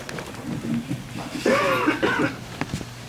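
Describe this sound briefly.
Audience applause thinning out and stopping.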